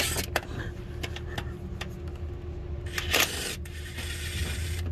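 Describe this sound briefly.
Hand tools clicking and scraping on metal as the bolts holding a 5.3 V8's oil pump are worked out.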